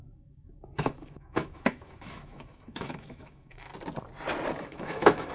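Cardboard box of a boxed figure being opened by hand: a few light clicks and taps, then cardboard sliding and scraping as the inner box is drawn out of its sleeve, with crinkling of the clear plastic tray, louder near the end.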